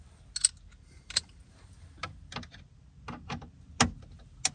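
A handful of light, sharp clicks and taps, spaced irregularly: a screwdriver working the screws out of a car's plastic dashboard trim. The loudest clicks come about one and a half seconds in and about four seconds in.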